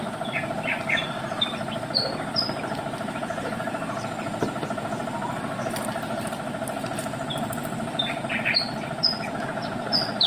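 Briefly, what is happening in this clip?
Birds calling over a steady background hum.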